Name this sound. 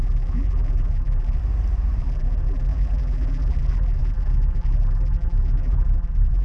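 river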